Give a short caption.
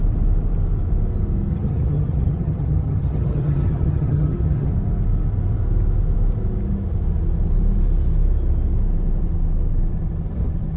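Scania R450 truck's six-cylinder diesel engine running steadily on the move, with road noise.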